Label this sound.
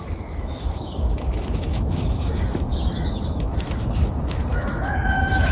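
rooster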